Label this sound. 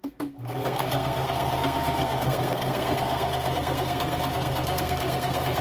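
sewing machine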